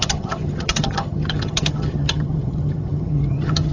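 Ratcheting torque wrench on a transmission fluid strainer bolt, giving short sharp metal clicks in quick pairs and small irregular groups as the last bolt is run down to its 7 ft-lb torque.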